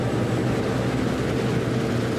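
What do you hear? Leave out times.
Claas Lexion 560 Terra-Trac combine harvester running steadily while threshing barley, a constant engine drone with a high whine, heard muffled from inside the cab.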